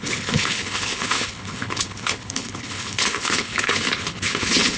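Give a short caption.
Plastic bubble-wrap packaging crinkling and crackling in irregular bursts as it is handled and unwrapped by hand.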